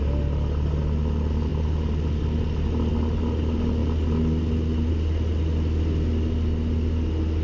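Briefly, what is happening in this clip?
Cessna 152's four-cylinder Lycoming engine and propeller running steadily, heard from inside the small cockpit as the plane rolls down the runway. The deep drone holds an even level throughout.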